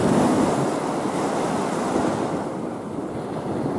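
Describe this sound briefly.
Small sea waves breaking and washing up a sandy, shell-strewn beach.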